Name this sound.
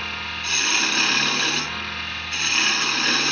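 wood lathe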